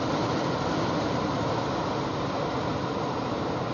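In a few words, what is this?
boat engine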